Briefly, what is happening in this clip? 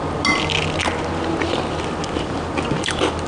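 Chewing and mouth smacks of someone eating roasted rack of lamb, with short sharp clicks scattered through.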